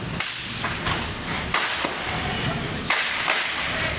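Sharp cracks and knocks, a second or so apart, the strongest about two-thirds of the way in, over a steady rushing noise.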